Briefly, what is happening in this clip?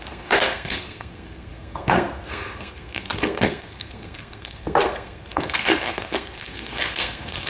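Clear plastic shrink-wrap on a small cardboard box being slit with a pocket knife and peeled off, crinkling and tearing in irregular bursts.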